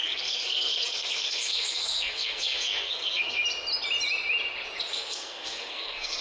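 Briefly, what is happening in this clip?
Small birds chirping and singing without a break, many short, quick calls overlapping from several birds at once.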